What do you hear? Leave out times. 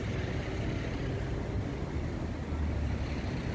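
A car driving slowly past close by.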